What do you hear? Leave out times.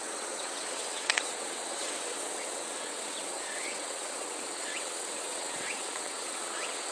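Insects calling in a steady, high-pitched, even drone.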